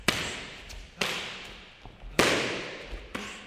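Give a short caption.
Strikes landing on hand-held focus mitts during kickboxing pad work: a few light taps.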